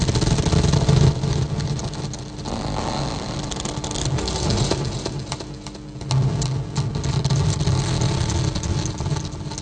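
Contact microphone inside a circuit-bent rotary-dial telephone picking up hands rubbing the casing and turning the dial, amplified into a dense scraping rumble full of clicks. Its texture shifts twice as the handling changes.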